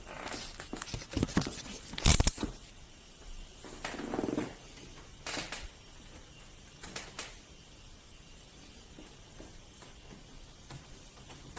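Handling noise: a few scattered clicks and knocks, the loudest about two seconds in, with a soft rustle a couple of seconds later and lighter clicks after.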